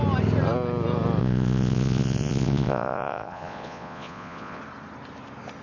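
A motor vehicle engine running with a low, rough rumble, which stops about three seconds in and leaves quieter background; brief voices sound over it.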